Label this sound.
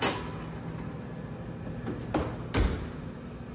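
oven door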